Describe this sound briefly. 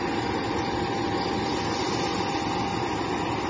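Steady engine running at a constant pace, with a thin unchanging whine above the rumble.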